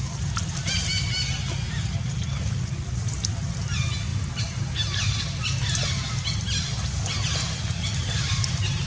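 Animals in the tree canopy giving many short, high-pitched calls that fall in pitch, overlapping in quick runs, over a steady low rumble.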